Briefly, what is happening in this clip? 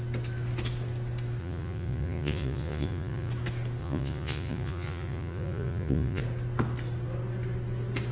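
Scattered light clicks of poker chips being handled, over a steady low electrical hum.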